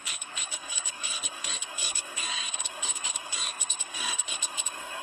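Motor-driven grinding wheel running with a steady whine while a drill bit in a Deckel-style fixture is pushed against it, giving short, irregular, hissing grinding bursts. This is the primary facet of a four-facet drill point being ground.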